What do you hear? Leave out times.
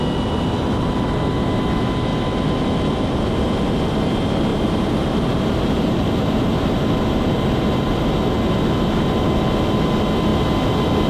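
Mercury Racing 450R supercharged V8 outboard running at wide-open throttle as the bass boat accelerates toward top speed, about 75 to 109 mph at 4,700 to 6,300 rpm.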